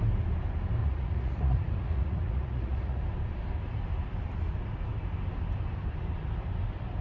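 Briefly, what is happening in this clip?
Steady low road and engine rumble heard inside a moving car's cabin.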